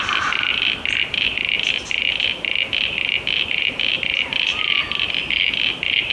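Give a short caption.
Chorus of pond frogs calling.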